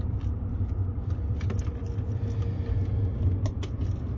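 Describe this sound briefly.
Plastic wire-harness plugs clicking and rattling as gloved hands handle and seat them on an HVAC rooftop unit's control board, many short irregular clicks over a steady low rumble.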